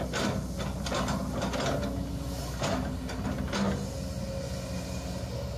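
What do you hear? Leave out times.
Kobelco SK200 hydraulic excavator engine running steadily while its bucket digs out eucalyptus stumps.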